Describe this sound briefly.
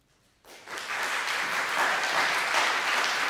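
Concert audience applauding.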